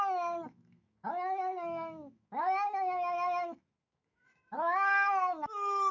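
A cat meowing: three long, drawn-out meows, then another long call about five seconds in. Near the end, a rubber chicken squeak toy squeezed in a few quick, short squeaks.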